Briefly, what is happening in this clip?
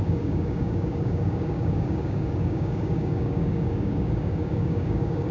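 Jet airliner cabin noise by a window over the wing.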